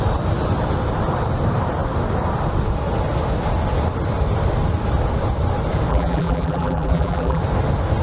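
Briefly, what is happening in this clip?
Jet airliner's engines spooling up to takeoff thrust: a steady roar with a whine that climbs in pitch.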